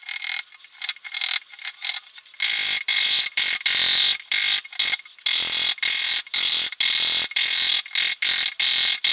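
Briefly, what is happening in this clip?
Hand file working the wooden guitar neck.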